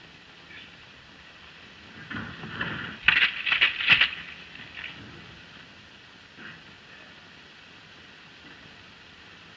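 A wooden sash window being pushed open: a short scraping rattle about two and a half to three and a half seconds in, over the steady hiss of an old film soundtrack.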